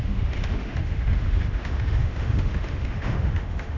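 Steady low wind rumble on the microphone, with scattered light rattles and knocks from an old bicycle being ridden.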